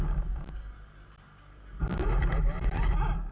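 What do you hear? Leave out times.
Electric motor and gears of an RC crawler whining and rising and falling in pitch as it is driven, with sharp clicks and knocks and a heavy wind rumble on the microphone.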